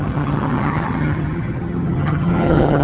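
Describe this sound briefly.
A string of performance cars pulling away one after another, their engines revving up with repeated rising pitch as each accelerates past. Among them are a Porsche 911 GT3 Touring, a Mercedes-AMG GT R and a Lotus Exige.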